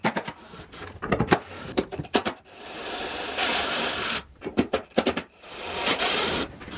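DeWalt 20V cordless impact driver backing out Torx screws, in two runs of about a second and a half each, the first about two seconds in and the second near the end. Sharp clicks and knocks of the tool being handled come before and between the runs.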